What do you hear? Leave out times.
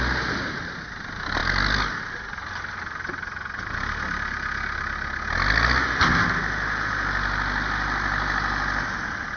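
Terex backhoe loader's diesel engine running, revving up in surges several times as the machine moves and turns.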